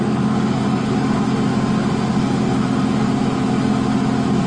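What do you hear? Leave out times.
Steady low mechanical hum, like a fan or small motor running, with a faint even hiss over it and a thin steady whine; it does not change.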